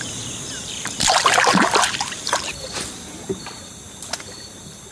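A released fish splashing in the water as it kicks free of the hand: one loud splashing burst about a second in, followed by a few smaller splashes and drips. A steady high hiss runs underneath.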